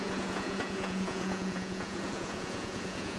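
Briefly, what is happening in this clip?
Freight train cars rolling past close by.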